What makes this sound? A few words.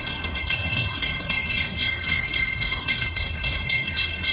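train horn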